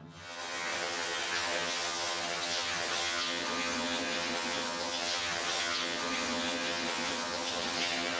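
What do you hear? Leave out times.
Shower spray running steadily and splashing onto a person and a tiled floor.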